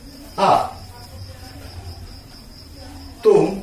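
A steady high-pitched tone, with a low hum beneath it, runs between two short words from a man's voice, about a second in and near the end.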